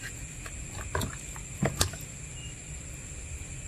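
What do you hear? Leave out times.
Knife cutting peeled eggplant over a basin of water: scattered short clicks, knocks and drips, over a steady high-pitched drone of insects such as crickets.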